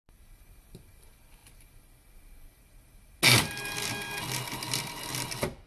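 Stepper motor turning a ring through a toothed-belt pulley: quiet for about three seconds, then the motor starts suddenly and runs with a whine of several steady tones, stopping about two seconds later.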